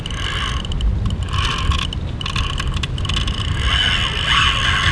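Heavy spinning reel whirring in several bursts with fine clicking while a sturgeon is being fought on a tight drag. A steady low rumble runs underneath.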